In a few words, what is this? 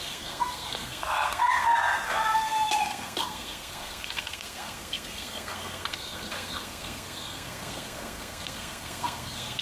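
animal call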